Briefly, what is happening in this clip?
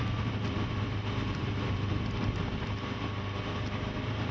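The MerCruiser 5.7-litre V8 sterndrive engine of a 1999 Maxum 2100 SR bowrider running under way, over a rush of water and wind.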